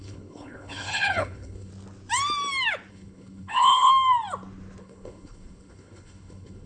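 Three cow elk mews about a second apart, each a short whining call that rises and then falls in pitch.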